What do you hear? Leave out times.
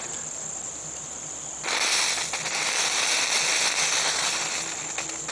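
Crickets trilling steadily at a high pitch.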